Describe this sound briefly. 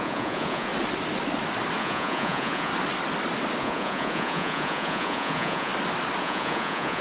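River water rushing steadily over a shallow, rocky riffle of whitewater.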